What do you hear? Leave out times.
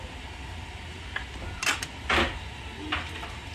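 A metal spoon knocking and scraping against a roasting pan of chicken and vegetables.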